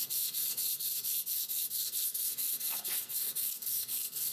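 Blue-steel mini nakiri blade scraping back and forth on a wet 320-grit Nubatama Bamboo waterstone, a coarse gritty hiss in quick, even strokes about four a second, as the second side of the edge is sharpened.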